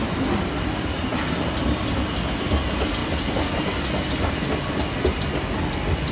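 Inclined moving walkway (travelator) running under a rider: a steady mechanical rumble with light clattering.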